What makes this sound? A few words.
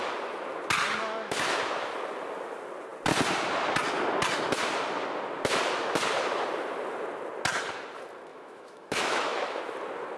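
fireworks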